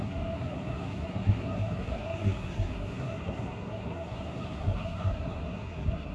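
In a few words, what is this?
subway train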